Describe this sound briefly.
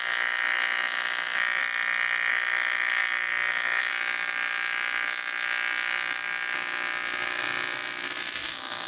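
AC TIG welding arc on 3 mm aluminium at 130 A and 60 Hz AC, giving a steady electric buzz that shifts slightly in tone a few times.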